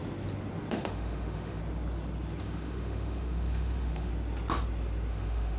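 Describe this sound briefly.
Steady low hum of a glass-door refrigerated drinks cabinet.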